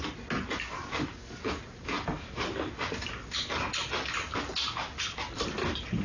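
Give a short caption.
Close-up eating sounds of two people: wet chewing and slurping, with spoons and chopsticks clicking irregularly against bowls and a frying pan.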